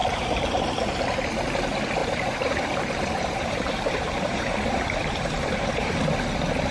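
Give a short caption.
Small woodland stream running, a steady rushing and babbling of water.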